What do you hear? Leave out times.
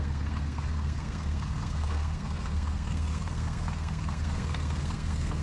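Engines of classic cars running as they drive off past one after another, a steady low engine note throughout.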